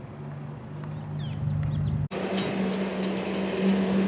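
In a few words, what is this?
hum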